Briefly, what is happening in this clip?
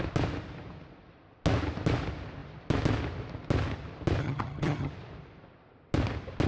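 Daytime aerial fireworks shells bursting overhead, dozens of sharp bangs in quick irregular clusters, each trailing off in an echo.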